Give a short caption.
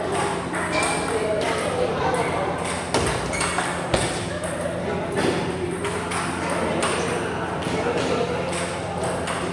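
Table tennis rally.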